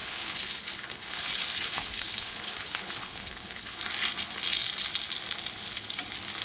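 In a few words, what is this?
frying food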